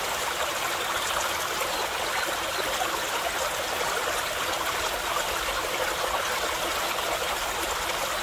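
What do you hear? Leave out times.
Stream babbling and rushing steadily over stones.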